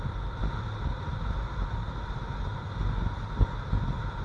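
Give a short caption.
Motorcycle on the move at road speed: steady wind rumble on a helmet-mounted microphone over the bike's engine running steadily.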